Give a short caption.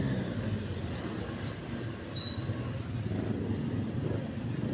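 Motorcycle engine running steadily with a low rumble of engine and road noise while riding along a street.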